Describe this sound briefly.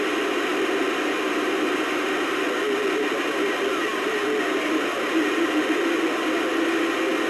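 CB radio static: a steady hiss of band noise with no clear voice coming through.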